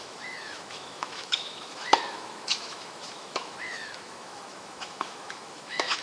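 Tennis ball being struck by rackets and bouncing on an outdoor court, a series of sharp pops, the loudest about two seconds in. A bird repeats a short call that falls in pitch every second or two.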